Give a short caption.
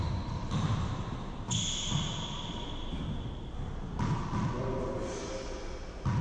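Racquetball play in an enclosed court: the ball smacks off the walls, floor and strung racquets, each hit sharp and echoing. Athletic shoes squeak briefly on the hardwood floor as the players move.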